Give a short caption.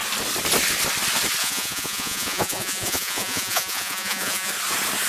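Sea washing at the edge of a shingle beach: a steady hiss with a dense patter of small clicks from the pebbles.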